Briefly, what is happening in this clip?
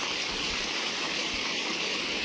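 Steady rain falling on a wet concrete lane, a continuous even hiss.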